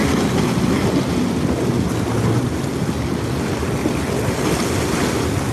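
Small waves splashing and washing against the rock riprap of a seawall, with wind buffeting the microphone.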